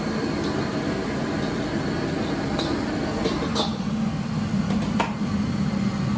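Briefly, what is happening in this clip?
Steady rush of a commercial gas wok burner under a carbon-steel wok, with beans sizzling as they are stir-fried with a metal ladle.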